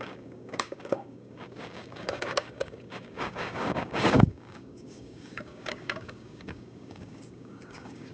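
Handling noise from the recording iPod being set down and moved about: scattered clicks, rubs and small knocks, with one louder thump about four and a half seconds in.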